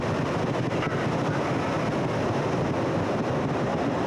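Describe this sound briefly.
Steady wind noise on the microphone, an even rushing at constant loudness.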